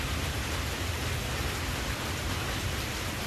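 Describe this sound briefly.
Steady, even rushing noise with a low rumble underneath, unchanging throughout.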